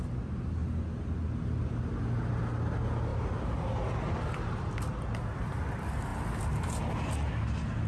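Road traffic going past, a vehicle swelling up and fading away over the middle few seconds, over a steady low hum, with a few light clicks.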